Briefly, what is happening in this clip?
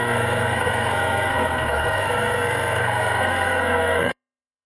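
BMW R65's air-cooled boxer twin engine running steadily at road speed.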